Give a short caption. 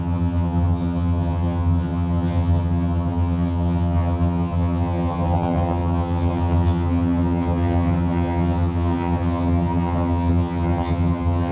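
Kawasaki & CSR Sifang C151A metro train running at a steady pace, heard from inside the passenger car: steady low rumble of wheels on rail with a steady hum.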